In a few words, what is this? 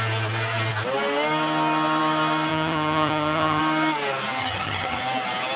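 jointer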